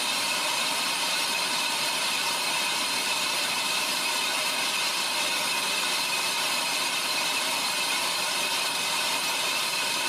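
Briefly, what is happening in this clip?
Ammco brake lathe cutting a brake drum: a steady scraping hiss from the cutting bit over the hum of the machine.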